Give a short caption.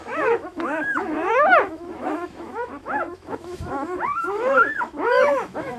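A litter of two-day-old German Shepherd puppies squealing and whining over one another.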